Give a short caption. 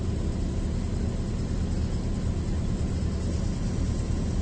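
LiAZ-4292.60 city bus under way, heard from inside the cabin: the diesel engine runs with a steady low hum.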